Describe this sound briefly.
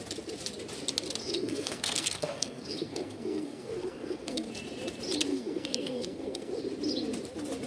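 Domestic pigeons cooing, many birds overlapping in a continuous low warble.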